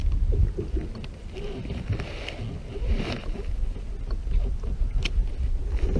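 Boat outdoors on open water: wind rumbling on the microphone and water lapping against the hull, with scattered light ticks and one sharp click about five seconds in.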